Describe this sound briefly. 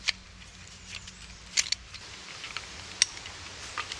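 Takedown bucksaws being assembled by hand: scattered sharp clicks, taps and light metallic clinks as the wooden frame pieces and saw blade are fitted together, with a few quick runs of clicks later on.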